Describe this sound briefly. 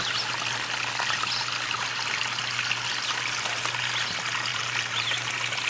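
Water trickling steadily into a small filtered pond, with a low steady hum beneath it.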